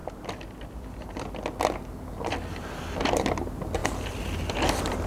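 Brown paper pattern rustling and crinkling faintly as hands hold it and press it down against a metal panel, with scattered small clicks and crackles.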